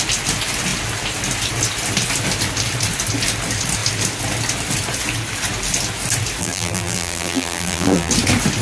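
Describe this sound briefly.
Steady rain falling, countless raindrops ticking on wet ground, puddles and leaves.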